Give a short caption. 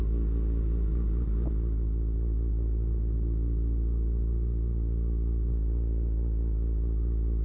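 Sport motorcycle's engine running steadily while being ridden at low speed, its note holding fairly even with only slight changes in pitch.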